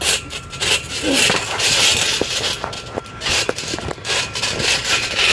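Feet scuffing and thumping on a trampoline mat during backyard wrestling, with many short knocks and bursts of rustling hiss. Short voice sounds come about a second in and again near the end.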